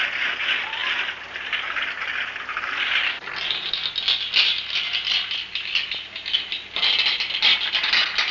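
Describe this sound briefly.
Continuous dense rattling, like shakers, running throughout.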